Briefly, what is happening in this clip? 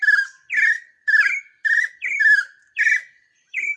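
Bird calls.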